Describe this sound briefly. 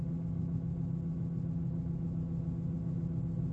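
Combine running while its unloading auger empties shelled corn into a grain cart: a steady engine and auger drone.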